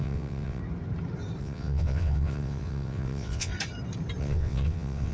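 Low rumble of a truck driving slowly, heard from inside the cab, swelling briefly about one and a half seconds in, with a few light clicks about three and a half seconds in.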